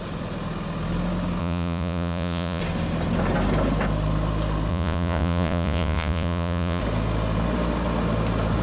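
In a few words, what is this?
backhoe loader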